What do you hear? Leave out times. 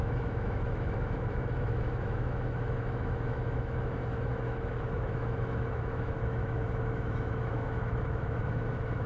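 Moto Guzzi V7's air-cooled transverse V-twin running at a steady cruise, its pitch and level hardly changing.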